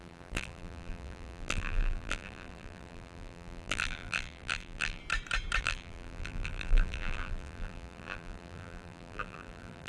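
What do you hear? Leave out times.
Paintball marker firing.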